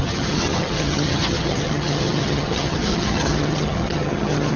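Plastic food wrapping rustling and crinkling in the hands, a steady dense rustle over a low hum, with a sharp tick about four seconds in.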